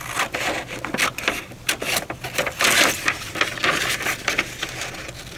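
Small scissors cutting a sheet of white computer paper: a run of short snips with the paper rustling as it is turned, the loudest snip about two and a half seconds in.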